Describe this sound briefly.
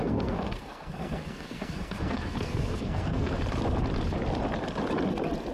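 Mountain bike descending a dirt forest trail at speed: wind rushing over the microphone, with the tyres on loose dirt and the bike rattling over roots and rocks, loud in uneven surges.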